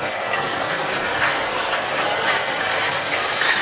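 Steady, even background hiss with no distinct event.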